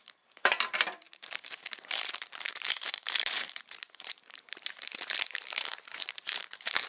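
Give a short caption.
Plastic shrink wrap crinkling and tearing as it is cut and pulled off a metal trading-card tin, full of small crackles and snaps.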